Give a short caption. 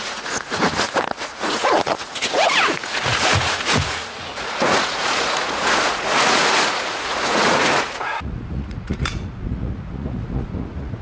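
Irregular crunching and scraping strokes in deep snow, some short and some drawn out.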